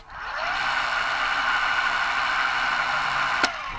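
A sharp click, then a small motor whirring steadily for about three and a half seconds, ending with a second click near the end as it winds down.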